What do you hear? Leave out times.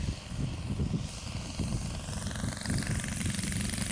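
Engine and propeller of a radio-controlled P-51D Mustang scale model running through its landing approach and touchdown.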